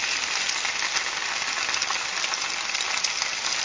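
Tomato sauce and cherry tomatoes sizzling in hot olive oil with fried garlic in a pan: a steady hiss with fine crackles.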